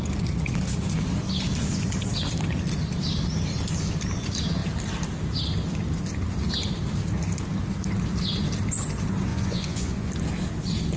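Rottweiler puppy chewing and gnawing a watermelon wedge, with irregular wet clicks and crunches of the rind. This sits over a steady low rumble, and a short high chirp repeats about once a second.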